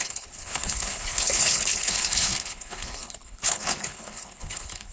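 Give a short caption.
Ballast stones clinking and rattling as they are gathered by hand into a woven plastic sack, with the sack's plastic rustling.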